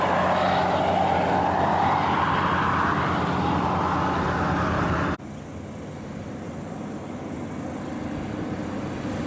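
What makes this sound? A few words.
truck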